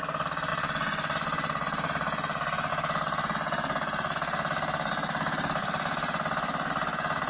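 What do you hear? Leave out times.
Small engine of a walk-behind tiller running steadily as it cuts a furrow through soil.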